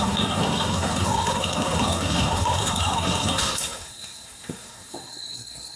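Vacuum pump running steadily with a low hum, then switched off with a click a little under three and a half seconds in. In the quiet that follows, a faint, steady high tone from the piezo buzzer inside the bell jar starts to come through as air returns to the cylinder.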